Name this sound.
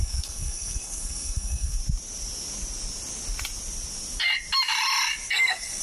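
rooster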